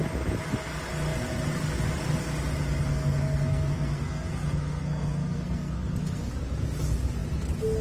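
Steady low hum, with a faint steady higher tone over the first half.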